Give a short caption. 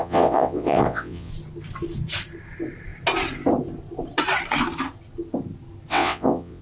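A cooking utensil clinking and scraping against a pan, in short irregular knocks and a few longer scrapes, over a faint steady hum.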